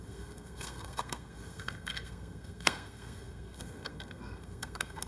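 Oracle cards from a deck being handled and laid out: a faint scattering of light clicks and taps, the sharpest about three seconds in.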